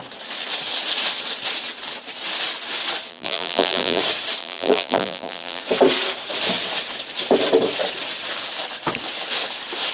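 Clear plastic wrap crinkling and rustling, with squeaks of polystyrene foam packing rubbing, as the packaging is pulled off by hand. The squeaks come as short, irregular squeals scattered through the rustle.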